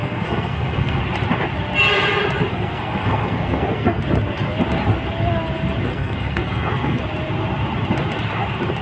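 Passenger train running, heard from inside the carriage: a steady rumble of wheels on the rails with occasional clacks over rail joints, and a short horn blast about one and a half seconds in.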